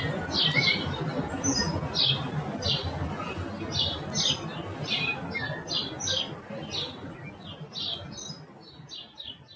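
A crowd of birds chirping and squawking, several short, high, downward-sliding calls a second, over a steady low rushing background. The whole sound fades away near the end and cuts off.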